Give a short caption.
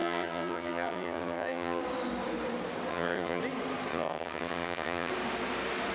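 Race car engines running at speed on the track during practice, heard from the pit garages: a loud, steady multi-toned engine note whose pitch slowly falls as the cars go by.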